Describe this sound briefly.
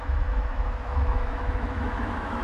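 A motor vehicle on the road near the bus shelter.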